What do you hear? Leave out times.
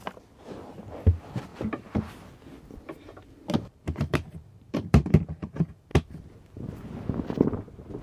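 Irregular clicks and knocks close by.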